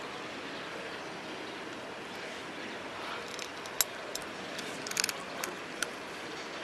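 Cat eating dry kibble from a metal bowl: a few sharp crunches and clicks, mostly in the second half, over a steady background hiss.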